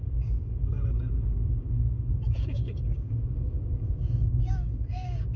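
Steady low rumble of a car's engine and road noise heard from inside the cabin while driving, with a few faint snatches of voice over it.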